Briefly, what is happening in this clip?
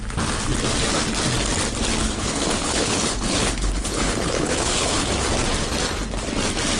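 Clear plastic film bag crinkling and rustling continuously as hands pull a folded, deflated inflatable doll out of it, with a few brief pauses.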